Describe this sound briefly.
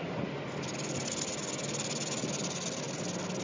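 Sandpaper rubbed rapidly back and forth by hand on an aluminium drill housing, a high scratchy rasp. It comes in two spells.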